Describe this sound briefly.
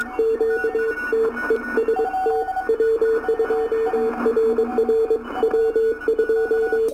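Morse code (CW) from a Kenwood R-1000 shortwave receiver heard through an audio filter. Several stations key on and off at different pitches over band noise, the strongest beeping steadily in dots and dashes.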